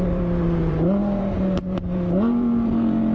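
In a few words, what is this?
car engine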